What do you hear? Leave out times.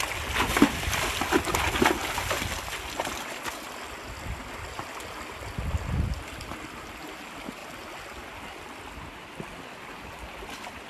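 Shallow mountain creek running steadily over rocks.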